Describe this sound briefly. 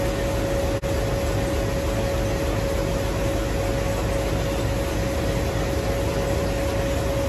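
WDM3D ALCO diesel locomotive idling close by: a steady low rumble with a constant whine over it.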